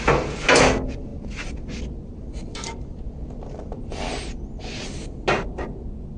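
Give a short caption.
A bicycle being handled and set back among other parked bikes.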